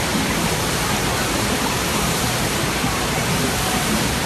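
Steady rush of water from a FlowRider surf simulator, its pumped sheet of water streaming and spraying over the wave surface.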